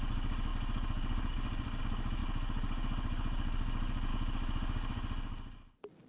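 ATV engine idling steadily up close, its pitch unchanging. About five and a half seconds in it fades out, and a few sharp, quick clicks follow.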